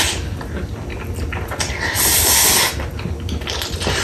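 A person eating with a full mouth breathes out hard through the nose twice, a short snort at the start and a longer one about two seconds in.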